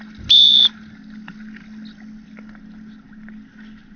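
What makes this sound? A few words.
whistle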